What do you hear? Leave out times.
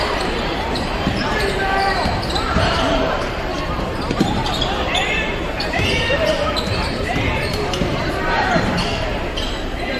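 Indoor basketball game sound: a basketball bouncing on a hardwood court, with the voices of players and spectators carrying through the echoing gym.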